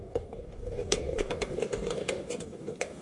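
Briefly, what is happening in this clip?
Milwaukee M12 Fuel cordless driver running in short spurts to drive in a screw.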